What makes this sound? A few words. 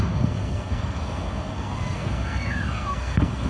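fireworks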